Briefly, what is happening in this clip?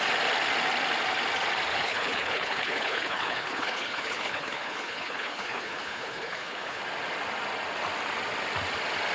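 The 2017 Mercedes-Benz E200's M274 2-litre turbocharged inline-four idling steadily, getting gradually louder over the stretch.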